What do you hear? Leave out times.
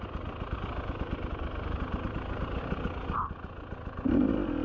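300 cc two-stroke enduro motorcycle ridden slowly over rough forest ground: the engine is blipped up in short bursts of throttle, rising and falling in pitch, between stretches of steady low-rpm running.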